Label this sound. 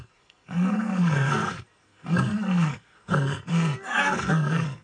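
lion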